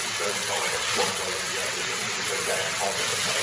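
Steady hiss of water circulating in a koi tank, with faint low voices murmuring under it.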